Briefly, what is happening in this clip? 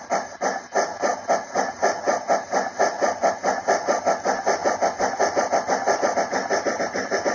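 Digitrains Zimo sound decoder in an OO gauge Hornby D16/3 model playing steam locomotive exhaust chuffs through the model's small speaker.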